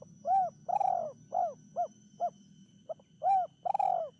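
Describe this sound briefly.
Spotted dove calling the 'kuk 3' call.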